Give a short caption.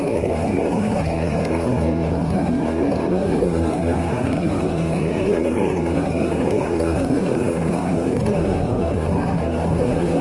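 Light aircraft's piston engine and propeller running steadily at cruise, heard from inside the cabin.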